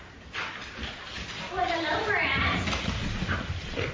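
A dog's paws scrambling and clicking on a hardwood floor as it runs in, with a short pitched vocal sound about two seconds in.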